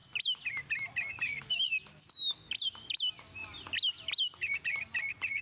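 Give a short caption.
Oriental magpie-robin (kacer) singing hard and almost without pause: loud, clear whistled notes, some sweeping down from high, others repeated quickly in short rattling runs.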